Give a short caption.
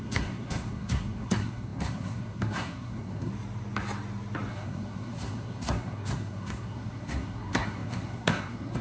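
Chef's knife chopping onion on a plastic cutting board.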